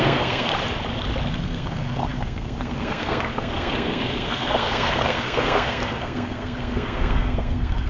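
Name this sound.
waves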